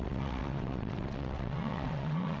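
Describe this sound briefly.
A 1000-plus-horsepower off-road Trophy Truck's engine at racing speed, heard from inside the cockpit. Its pitch rises and falls again and again as the truck accelerates and lifts off, over a constant rush of wind and running noise.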